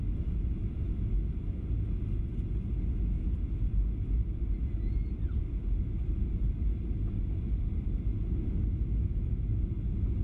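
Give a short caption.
Steady low rumble inside the cabin of a Boeing 737-800 on final approach: its CFM56 engines and the airflow over the fuselage and wing.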